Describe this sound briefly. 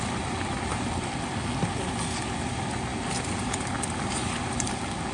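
Vegetables and beef being stirred in a wok with a spatula: scattered light clicks and scrapes of the utensil against the pan.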